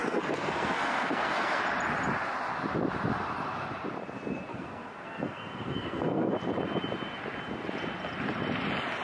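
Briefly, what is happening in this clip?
Jet engine noise.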